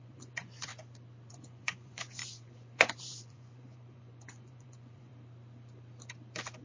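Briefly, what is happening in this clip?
Irregular typing on a computer keyboard with mouse clicks, in small scattered groups of keystrokes with pauses between. A faint steady low hum runs underneath.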